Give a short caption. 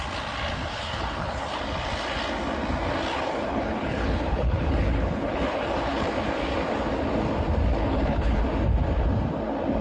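Airliner engines running loud and steady.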